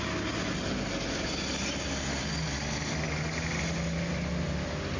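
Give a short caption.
Engines of WW2 military vehicles running steadily as the convoy moves off, a loud, even drone with no clear pass-by.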